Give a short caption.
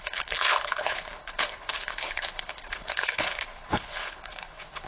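Foil trading-card pack wrapper crinkling and tearing open, with cards handled in the fingers.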